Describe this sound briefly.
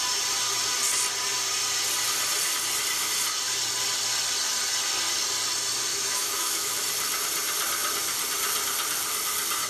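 Bench strip sander running steadily, its motor and belt making a loud hiss and whir while an aluminum block is sanded on the belt.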